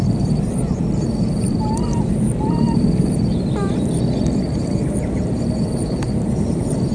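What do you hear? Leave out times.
Outdoor ambience.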